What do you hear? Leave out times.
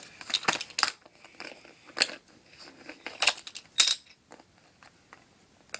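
Modelling clay and a plastic mould being handled: scattered soft taps and rustles.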